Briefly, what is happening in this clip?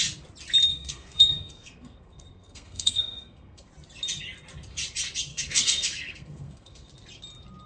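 Budgerigar chattering in short, scratchy bursts, with quick high clicks and ticks in between.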